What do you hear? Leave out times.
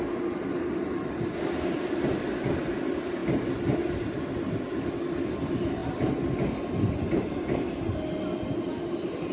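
Meitetsu electric train moving past the platform, its wheels clicking over rail joints, with a steady whine and some wheel squeal.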